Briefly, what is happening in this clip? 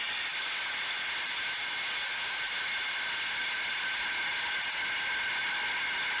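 Loud, steady rush of wind over a camera mounted on a high-power rocket's airframe in flight.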